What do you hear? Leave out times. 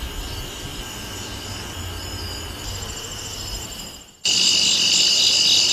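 Steady chorus of night insects trilling in several high-pitched bands.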